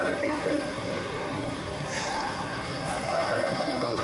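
Rotary kiln turning: its steel riding ring rolls on the support rollers with a steady low hum and intermittent metal-on-metal squealing tones.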